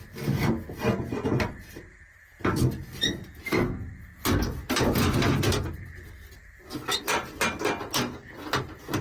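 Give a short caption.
Rustling and scraping as wiring is tucked away into a military truck's circuit-breaker box.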